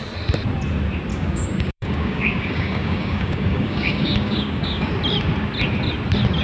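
A bird chirping: a quick run of short, high chirps, about three a second, over a steady low background rumble.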